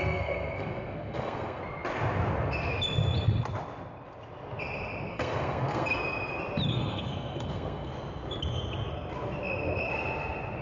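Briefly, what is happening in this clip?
Badminton play in a large, echoing hall: sharp racket strikes on the shuttlecock and thudding footwork, with many short high squeaks of shoes on the court floor.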